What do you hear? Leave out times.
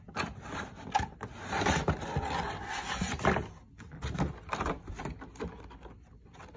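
Cardboard box and clear plastic packaging being handled and opened: scattered taps, clicks and scrapes.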